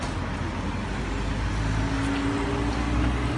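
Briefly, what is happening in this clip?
Road traffic passing close by.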